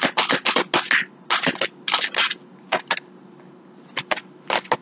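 A deck of tarot cards being shuffled by hand: a quick run of short card slaps, about five or six a second, that thins out to a few scattered slaps after about two and a half seconds.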